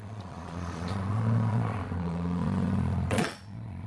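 A low mechanical rumble with a steady hum in it, swelling about a second in and cut off by a sharp click shortly before the end.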